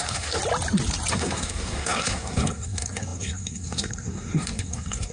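Shallow water splashing and trickling as someone gropes underwater by hand for freshwater prawns, with a sharper splash about a second in.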